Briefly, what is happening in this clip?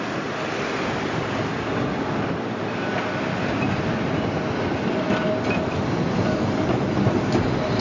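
Blackpool heritage trams running past on the promenade track: the illuminated Western Train tram and its trailer car roll by with steady wheel and running noise, and a Balloon double-decker tram approaches.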